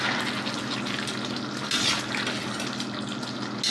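A pan of chicken afritada simmering in tomato sauce, giving a steady sizzle. A slotted spatula stirs it and knocks against the pan about two seconds in and again near the end.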